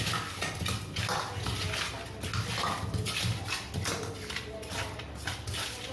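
Small tangra catfish being mixed by hand with spices in a stainless steel bowl: irregular clinks and knocks of fish and hands against the steel, several a second.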